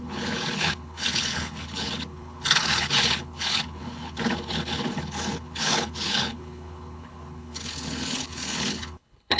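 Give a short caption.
Harbor Freight 10" x 18" bench-top wood lathe running with a steady hum while an Easy Wood Tools carbide tool with a round cutter takes light scraping passes on the underside of a small spinning bowl. The cutting comes in repeated bursts of wood-scraping noise.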